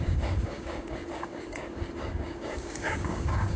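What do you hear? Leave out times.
Cheetah panting hard in a quick, even run of short breaths, recovering after a full-speed chase and kill.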